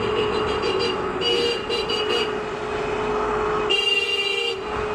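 Trolza-5275.03 Optima trolleybus driving past close by, its electric drive giving a steady whine. Two short bursts of hiss cut in, about one and a half seconds in and again about four seconds in.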